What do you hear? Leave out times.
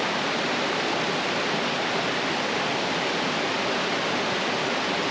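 Steady rush of water.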